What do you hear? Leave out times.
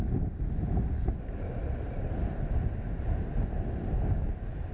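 Airflow from a paraglider in flight rushing over the pilot's camera microphone: a loud, steady wind rush.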